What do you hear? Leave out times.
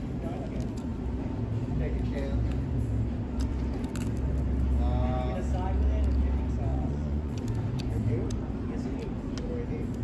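Outdoor ambience: a steady low rumble and hum, with indistinct voices talking in the background.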